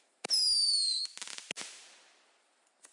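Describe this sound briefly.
Consumer aerial fireworks going off: a sharp bang.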